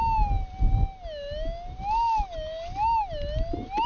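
Minelab GPZ 7000 metal detector sounding a target signal through its wireless speaker: a warbling tone that rises and falls in pitch about once a second as the coil sweeps back and forth over a buried target, with a low rumble underneath.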